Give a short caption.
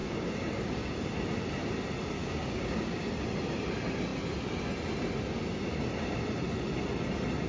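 ÖBB freight train approaching and passing.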